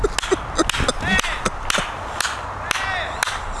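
Men whooping and calling out over a quick run of short falling sounds, about four a second early on, and many sharp clicks.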